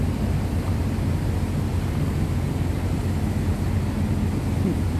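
Steady low rumble with a constant hum from the engines of a large ship close by.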